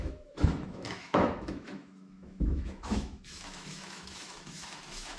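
A few knocks and bumps, then from about three and a half seconds in a steady scratchy brushing: a hand brush worked over freshly pointed lime mortar on a stone wall, brushing back the joints as the mortar firms up.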